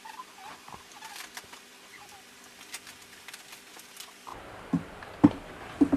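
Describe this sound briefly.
Light clicks and scratches of fingers working supply wires on an amplifier circuit board.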